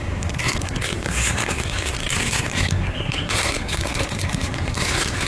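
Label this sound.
plastic bag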